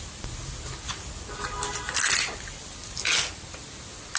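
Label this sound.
plastic mould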